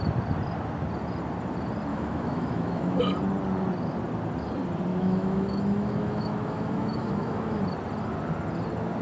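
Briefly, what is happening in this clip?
Steady outdoor background of distant road traffic humming.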